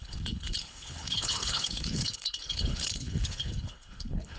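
Metal climbing hardware, karabiners and trad protection racked on a harness, clinking and jingling as the climber moves, with many short ringing chinks over a low rumble.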